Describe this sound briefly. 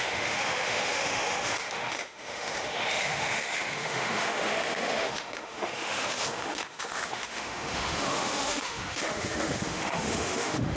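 Skateboard wheels rolling and grinding on concrete ledges and a bench, with repeated sharp clacks from the board popping and landing.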